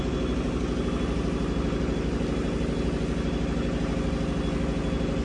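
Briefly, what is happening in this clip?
An engine idling steadily, an even running sound with a fast regular pulse and no change in speed.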